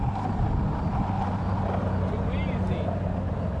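Longboard wheels rolling on asphalt, a steady rolling hum.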